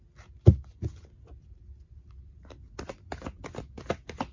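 A tarot deck being shuffled by hand: a single thump about a second in, then a quick run of card flicks and snaps from about three seconds in.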